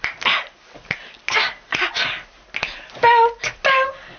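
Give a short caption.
Girls' voices making a rhythmic vocal beat without words: short breathy sounds at an even pace.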